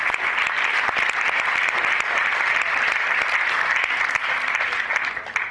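Cinema audience applauding, a dense steady clapping that dies away sharply near the end.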